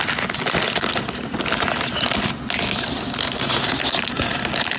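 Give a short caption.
Thin clear plastic bag crinkling and rustling as it is opened and handled by hand, a fast run of sharp crackles and rustles.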